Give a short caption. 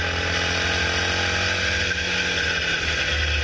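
Air-cooled 1200cc Volkswagen flat-four engine of a Formula Vee race car running hard at racing speed, heard onboard.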